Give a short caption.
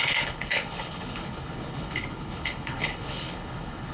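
Plastic Hello Kitty toy candy machine being worked by hand.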